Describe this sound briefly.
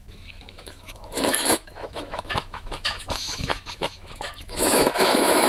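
Close-miked eating of spicy glass-noodle soup: four loud noodle slurps.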